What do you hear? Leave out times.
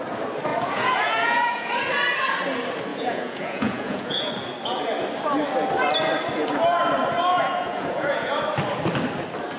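Basketball game in an echoing gym: a ball dribbling on the hardwood floor, sneakers squeaking, and players and spectators calling out.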